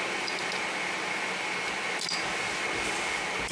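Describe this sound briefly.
Scattered light clicks and taps of a precision screwdriver and the opened Fitbit Charge 3 being handled on a work mat, in four small clusters, over a faint steady high whine.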